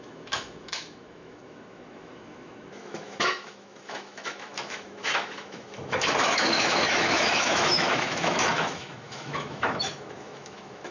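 A couple of sharp clicks from a pull-chain light fixture, scattered knocks, then a metal sectional garage door rattling loudly for about three seconds as it is raised.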